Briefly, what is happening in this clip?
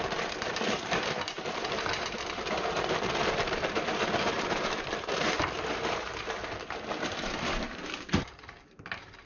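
Dense crackling and crinkling as a plastic bag of frozen diced potatoes is handled and emptied into a hot oiled frying pan.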